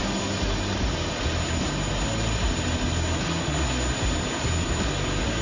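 Aircraft engine running steadily: continuous dense noise with a shifting low rumble and thin, steady high-pitched whining tones.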